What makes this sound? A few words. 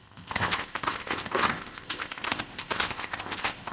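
snack bag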